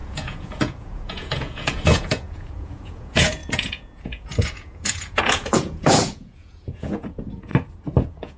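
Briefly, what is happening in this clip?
Irregular knocks, clicks and short metallic clinks of hand work on a motorcycle rear wheel during a tyre change: the tyre, a bar clamp and tools knocking against the alloy rim.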